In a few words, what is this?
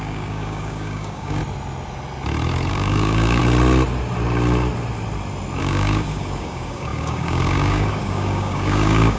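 tractor engine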